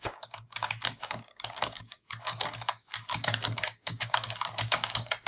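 Typing on a computer keyboard: a brisk, uneven run of keystrokes with a few short pauses, entering a web address into the browser's address bar.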